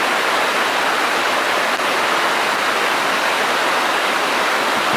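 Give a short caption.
Steady rushing of a river: an even, unbroken hiss of flowing water.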